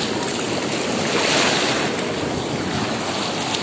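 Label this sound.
surf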